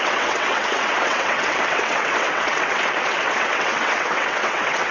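Theatre audience applauding, a steady, even clapping.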